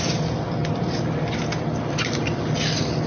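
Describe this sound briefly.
Adhesive tape being pulled off its roll and wrapped around a small plastic battery-pack case, in a few short hissing peels with handling rustle.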